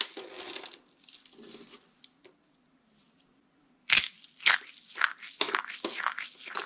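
Dry soap curls crunching and crackling as they are crushed in the hands. After a quiet pause, two sharp, loud snaps come about half a second apart a little past the middle, followed by a run of rapid crunching.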